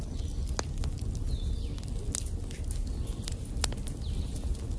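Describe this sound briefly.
Wood fire burning in a fireplace: a steady low rumble of flame with irregular sharp crackles and several louder pops from the burning logs.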